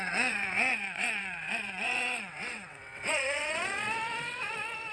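Novarossi 2.5 nitro engine in a Losi LST RC monster truck, revved in quick blips at a standstill, then opened wide about three seconds in, its high whine climbing steadily in pitch as the truck accelerates away.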